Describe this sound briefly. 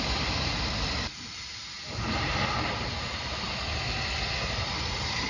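Seawater surging through a lava-rock blowhole and bursting out as spray: a steady rushing hiss over waves on the rocks.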